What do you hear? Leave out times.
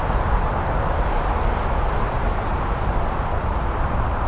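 Wind rumbling on a camera microphone and tyre noise while riding an electric mountain bike, steady and without a distinct motor tone.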